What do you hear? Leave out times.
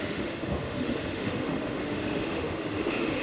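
Intermodal freight train of container and trailer flatcars rolling past: steady rumble and clatter of steel wheels on the rails, with high wheel squeal at times.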